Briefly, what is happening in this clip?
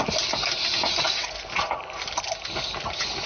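A person chewing crispy, biscuit-like chocolate close to the microphone: small, irregular crunches and mouth clicks.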